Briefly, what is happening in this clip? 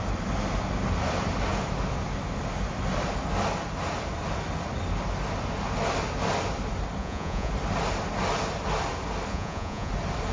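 Autorack freight cars rolling past on the rails: a steady rumble of steel wheels on track, with groups of clicks as wheels cross rail joints.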